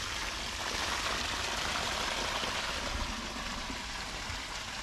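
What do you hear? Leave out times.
Water spraying from a hose onto an inflatable boat's PVC hull and floor boards.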